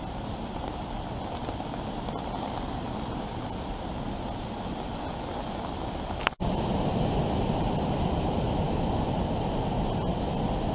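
Steady wind and rain noise, with wind buffeting the microphone. The sound drops out for an instant about six and a half seconds in and comes back louder.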